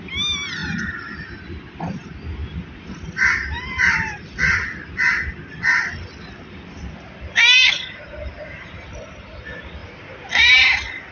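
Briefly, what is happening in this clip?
Kittens mewing: about a dozen short, high-pitched mews.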